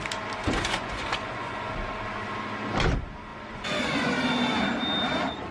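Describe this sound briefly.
Knocks and clatter of a wooden cabinet door and its fittings being handled.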